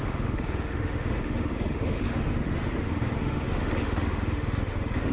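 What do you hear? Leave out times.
Kawasaki KX450F dirt bike's single-cylinder four-stroke engine running on the trail, its revs rising and falling again and again as the throttle is worked.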